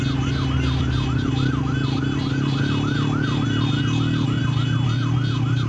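An emergency vehicle siren in a rapid yelp, about four to five pitch sweeps a second, over a steady low engine hum.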